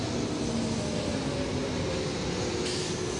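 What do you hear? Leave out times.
Keikyu red electric train running past a station platform: wheels on rail and running gear, with a motor whine that slowly falls in pitch as it goes.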